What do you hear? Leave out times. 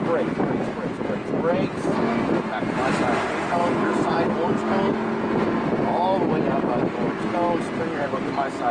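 Supercar engine heard from inside the cabin on a track lap, its pitch rising and falling repeatedly as the car accelerates out of corners and slows into them.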